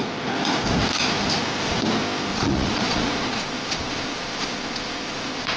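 Stainless steel kitchen utensils being handled: a series of sharp clinks and knocks of metal on metal and on the counter, the loudest about half a second and two seconds in, thinning out to a single knock near the end.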